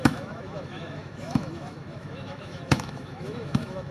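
A volleyball struck by hand four times during a rally, sharp slaps roughly a second apart, the first and third the loudest.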